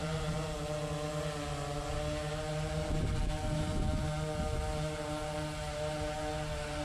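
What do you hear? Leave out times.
Sky-Hero Spyder 6 hexacopter hovering low.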